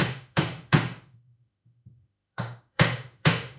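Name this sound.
hammer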